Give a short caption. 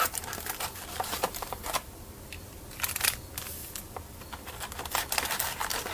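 Foil-wrapped trading card packs and a cardboard retail box being handled.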